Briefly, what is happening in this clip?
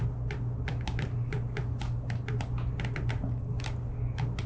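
Stylus tips tapping on tablet screens as two people handwrite.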